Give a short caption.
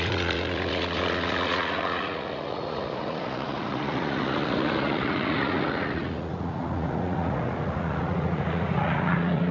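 P-51C Mustang's Packard Merlin V-12 engine on low fly-by passes.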